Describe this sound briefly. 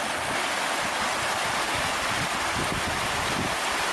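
Hundreds of hybrid magur catfish thrashing and splashing at the water surface as they feed, a steady loud churning hiss of water, with occasional low thumps.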